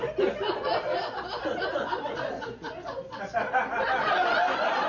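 Audience laughing, the laughter swelling louder about three and a half seconds in.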